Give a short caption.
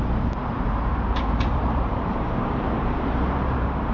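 Street traffic noise: vehicle engines running steadily.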